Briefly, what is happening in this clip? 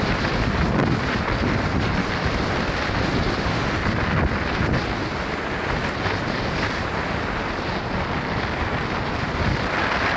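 Wind rushing over the camera microphone and tyres hissing through wet slush while a bike is ridden on a winter road.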